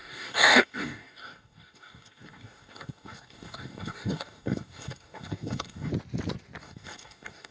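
A runner's heavy breathing, with a loud exhale about half a second in, over footfalls on a paved path, about two to three a second.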